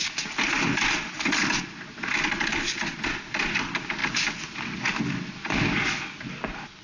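Wooden courtroom gate being rattled and banged: a quick, irregular run of knocks and clatters that dies away near the end.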